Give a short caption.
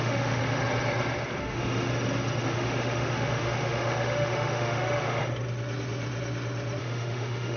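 Metal lathe running with a steady low hum while an acme thread is single-point cut on the spindle, the tone shifting slightly a few times as passes change.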